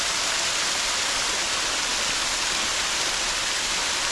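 Steady rush of water pouring down a rain-fed waterfall.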